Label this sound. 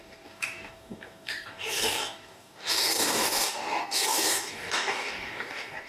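noodle slurping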